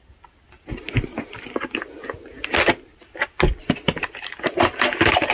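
White plastic clamshell VHS case being handled and opened: scattered clicks and crackles of plastic starting about a second in, with one loud click a little under three seconds in and a quick run of clicks near the end.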